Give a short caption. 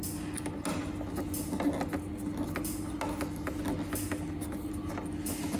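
Scattered small clicks and taps of hands refitting the screws and front cover on a plastic Geyserwise geyser controller housing.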